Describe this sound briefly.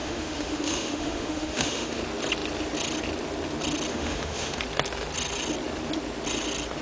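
Steady purring from a Neva Masquerade (Siberian) mother cat nursing her two-day-old kittens, with small clicks now and then.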